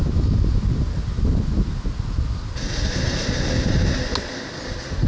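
Wind buffeting the microphone, then a single sharp click of a golf club striking the ball about four seconds in.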